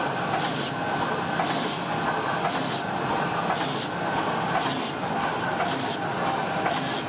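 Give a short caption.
OMAS gas-pipe clamp making machine running, its vibratory bowl feeder rattling hex nuts: a steady mechanical clatter and hum.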